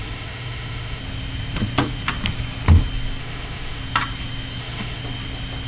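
Scattered computer mouse clicks and one louder thump about three seconds in, over a faint steady hum.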